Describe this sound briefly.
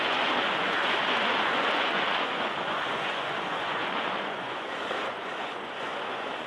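Sherco enduro motorcycle ridden over a rough dirt and gravel trail.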